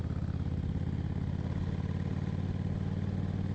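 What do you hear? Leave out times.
Yamaha XVS1300CU Stryker's V-twin engine running steadily while cruising, with wind noise from the ride.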